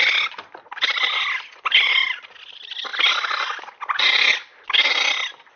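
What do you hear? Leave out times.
Raccoon chittering.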